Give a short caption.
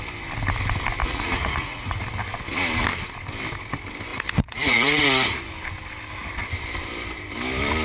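KTM 300 EXC two-stroke dirt bike engine under way, revving up and down again and again as the throttle is worked, with short sharp knocks scattered throughout.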